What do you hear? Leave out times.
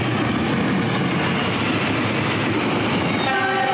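A passenger train running past on the track.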